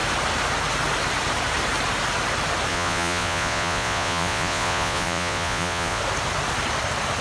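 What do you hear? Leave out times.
A small stream flowing: a steady, even rushing hiss of water.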